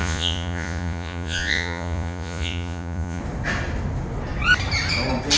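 Parrots in an aviary giving a string of short, high squawks and chirps, several of them sliding down in pitch.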